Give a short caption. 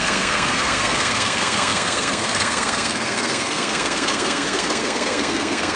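The steam locomotive Tornado, a Peppercorn A1 Pacific, runs through the station non-stop with a long rake of coaches.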